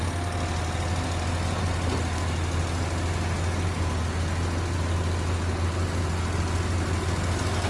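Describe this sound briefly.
A heavy vehicle's diesel engine running steadily with a deep, even hum.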